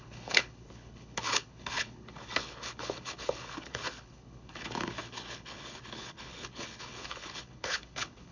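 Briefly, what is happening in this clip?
Stiff 67 lb Neenah cardstock petals rustling and crinkling as they are pressed together and shaped by hand, with scattered sharp taps and clicks.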